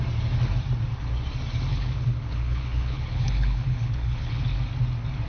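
A 2006 Hummer H3's engine idling, a steady low rumble heard from inside the cabin, with a few faint clicks from handling the test light.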